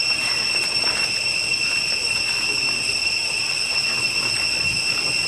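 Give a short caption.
Steady high-pitched insect drone with an even tone and overtones.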